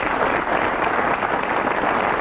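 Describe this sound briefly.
Studio audience applauding.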